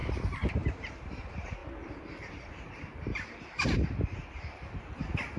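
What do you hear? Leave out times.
Crows cawing outdoors: a few short, falling calls.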